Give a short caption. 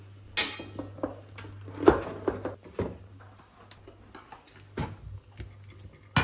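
Kitchen handling noises: pots, a lid and dishes knocking, and a door being opened, heard as a string of separate knocks and clicks.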